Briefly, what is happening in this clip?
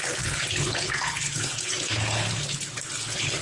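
Tap water running into a sink, splashing over plastic washing-machine lint filters being rinsed by hand under the stream.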